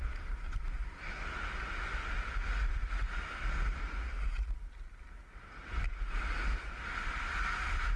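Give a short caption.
Wind buffeting a skier's camera microphone at speed, with the hiss and scrape of skis running on packed snow.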